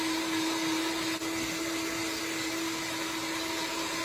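Vitamix A3500 blender running at its top speed of 10, a steady high-pitched whine over a rushing noise as it blends a fruit-and-ice smoothie.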